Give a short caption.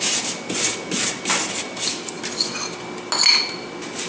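A metal spoon clinks a few times against a ceramic bowl of za'atar and olive oil.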